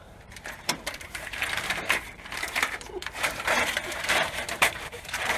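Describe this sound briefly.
Work noise under a truck while a plow wiring harness is handled.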